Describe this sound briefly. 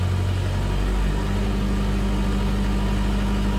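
TSUZUMI TDG 50 kVA silent diesel generator running steadily, its four-cylinder water-cooled 4108D engine heard through the sound-proof canopy.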